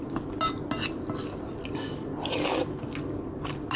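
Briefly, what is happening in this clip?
Close-up eating sounds: chewing and slurping of sinigang soup and vegetables with rice, in a few short bursts, with occasional light clicks of a spoon against the bowl.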